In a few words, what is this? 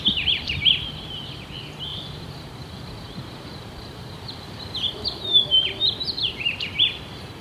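songbird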